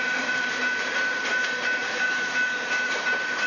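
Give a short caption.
Freight train cars, tank cars and covered hoppers, rolling past on steel wheels with steady wheel-on-rail noise and some clickety-clack. A steady high-pitched tone runs through the whole pass.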